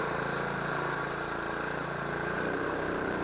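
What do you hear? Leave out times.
Small ATV's Predator 212 single-cylinder four-stroke engine running while it is ridden.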